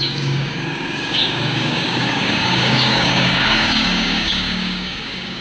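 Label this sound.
ambient noise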